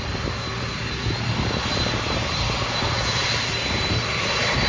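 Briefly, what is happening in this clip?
Boeing 747 freighter taxiing past.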